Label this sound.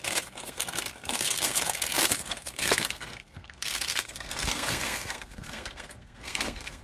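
plastic wrapper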